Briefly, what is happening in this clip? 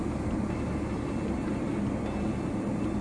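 Steady low rumble and hum inside the cabin of a Boeing 777-300ER as it taxis.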